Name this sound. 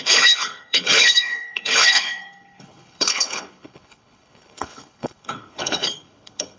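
hand file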